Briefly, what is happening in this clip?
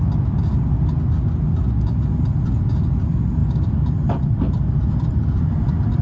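Steady low rumble of airliner cabin noise in an Airbus A350-900, from its Rolls-Royce Trent XWB engines and the airflow.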